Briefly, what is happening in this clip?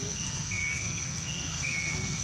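Outdoor ambience: a steady high-pitched insect drone.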